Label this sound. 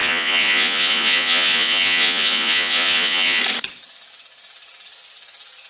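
ticking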